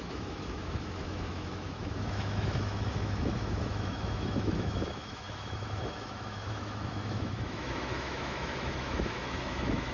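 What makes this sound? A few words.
tractor engine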